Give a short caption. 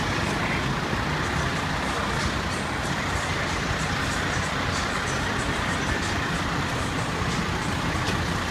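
A fire ladder truck's diesel engine idling steadily close by, with street traffic noise around it.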